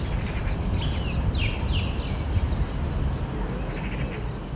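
Small birds singing: a run of quick downward-sweeping chirps and whistles, with a few more chirps near the end, over a steady low hum of outdoor background noise.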